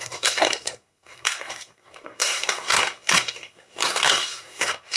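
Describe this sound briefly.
A hand-made paper blind bag being handled and opened: stiff paper crinkling and rustling in irregular bursts.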